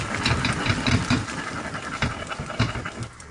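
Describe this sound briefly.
Beaten eggs sizzling in a rectangular nonstick egg-roll pan as wooden chopsticks stir and tap against the pan.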